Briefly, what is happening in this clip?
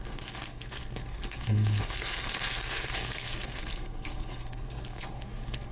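Fast-food wrapper paper crinkling and rustling while a shrimp burger and cheese sticks are eaten, with crunchy bites and chewing.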